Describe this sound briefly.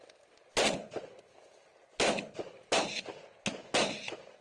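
Hunting gunshots in quick succession.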